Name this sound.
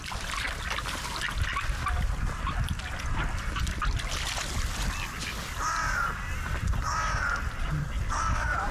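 duck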